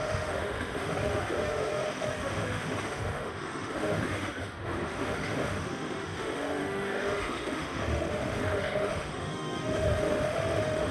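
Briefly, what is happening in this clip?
Demolition power tools breaking up tiled paving: a continuous loud grinding, rattling noise, with a motor whine that comes and goes.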